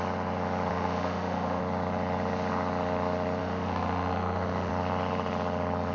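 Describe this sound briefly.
Heavy earthmoving machine's diesel engine running steadily.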